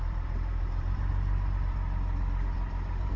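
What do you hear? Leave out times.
Engine of a TGB 30 off-road military truck running as it crawls over rough forest ground, heard from inside the cab: a steady low drone.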